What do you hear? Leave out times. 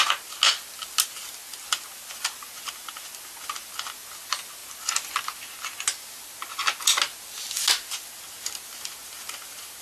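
Irregular small clicks and taps of a screwdriver, screws and plastic parts as the stock CPU cooler mounting bracket is unscrewed from a motherboard.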